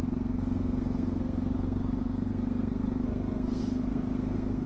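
Yamaha MT-03 660's single-cylinder engine running at a steady, unchanging pitch while the bike cruises at constant throttle. Its exhaust has the baffle (dB killer) fitted.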